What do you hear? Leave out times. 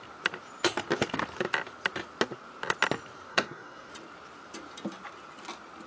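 Handling noise on the guitar and small hardware.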